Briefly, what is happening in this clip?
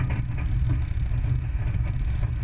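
Vehicle driving over a rough dirt and gravel road: a steady low engine and road rumble, with scattered knocks and rattles as it goes over bumps.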